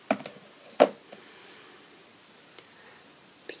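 A woman's soft, partly whispered speech: a short word about a second in and another near the end, with a quiet pause of room tone between. A brief click comes just before the first word.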